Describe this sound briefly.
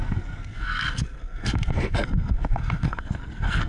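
Bolliger & Mabillard hyper coaster train rolling slowly on its steel track into the station, with a low rumble and irregular clacks and knocks from the wheels and track.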